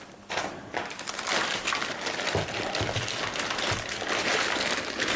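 Thin clear plastic bag crinkling and rustling as hands work an appliance out of it, starting about half a second in and running on as a steady stream of small crackles.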